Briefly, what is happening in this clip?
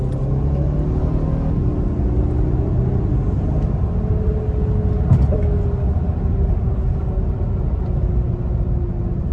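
Infiniti Q50's twin-turbo V6 under way with a steady road rumble.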